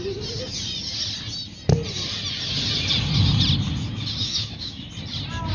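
A flock of small parrots, lovebirds, chattering with continuous high-pitched chirps, with a sharp click about two seconds in.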